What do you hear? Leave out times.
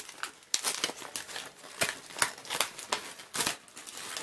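Newspaper and plastic wrapping crinkling and rustling in the hands as a packed plant cutting is unwrapped, in quick irregular crackles.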